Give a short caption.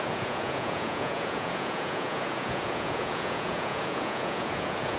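A small waterfall and mountain stream running over stepped rock ledges, making a steady, even rush of water.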